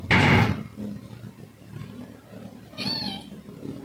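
A short, loud thump-like noise about a third of a second in, then, about three seconds in, a kitten meows once, a brief, quieter, high call.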